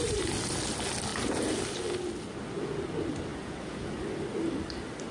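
Cheese balls deep-frying in hot oil, a loud sizzling hiss that drops much lower about two seconds in, while pigeons coo steadily.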